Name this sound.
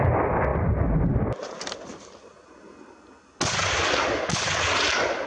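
gunshot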